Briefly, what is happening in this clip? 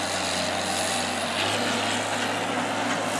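John Deere 4440 tractor's six-cylinder turbo diesel engine running steadily under load as it pulls a John Deere 780 Hydra Push manure spreader flinging manure out the back.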